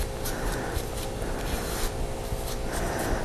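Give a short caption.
Brush spreading Mod Podge over a photo on a wood board: faint, repeated soft brushing strokes.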